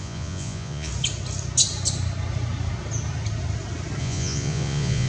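Steady low outdoor rumble with a few short, high chirps and clicks scattered through it, one of them a brief dipping chirp near the end.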